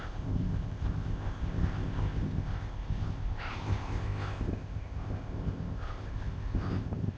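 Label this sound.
footsteps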